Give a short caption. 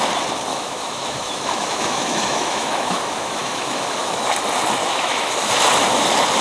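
Sea waves breaking and washing up over a pebble beach.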